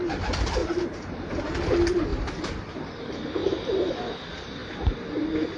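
Domestic pigeons cooing: repeated low, warbling coos, one after another every second or so.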